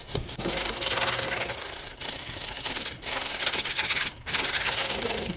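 80-grit sandpaper scraping by hand over fiberglass body filler in long strokes of about a second each, with brief pauses between them. The filler is not fully hard and is still a little sticky, so it is balling up in the sandpaper.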